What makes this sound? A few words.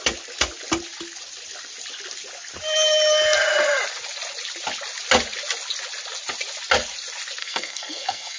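chopping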